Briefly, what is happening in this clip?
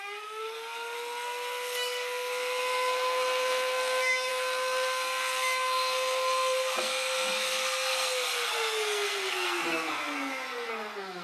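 Electric trim router with a dovetail bit running at a steady high whine while routing dovetail slots in the tray's wooden corners.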